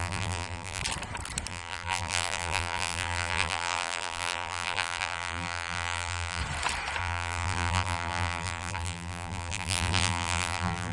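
Ski edges scraping and crunching on hard, wind-packed snow as a skier side-slips slowly down a steep slope, with many irregular sharp clicks and crackles over a steady hiss.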